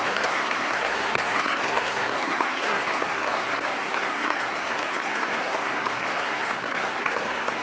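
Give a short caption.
Large audience applauding.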